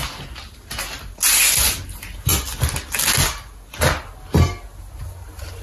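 Footsteps crunching over debris and broken wooden boards: about seven uneven steps with crackling and low thuds, the loudest about one and a half and three seconds in.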